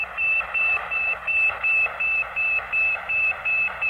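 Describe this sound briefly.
Sputnik 1's radio signal received through a radio set.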